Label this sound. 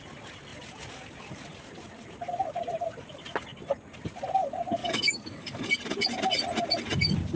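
dove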